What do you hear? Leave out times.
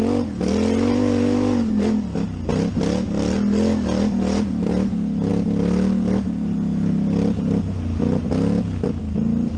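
Polaris Scrambler 4x4 quad's engine at race pace, revving up and dropping back again and again as the rider accelerates and backs off between turns. Knocks and rattles of the machine over rough ground run through it.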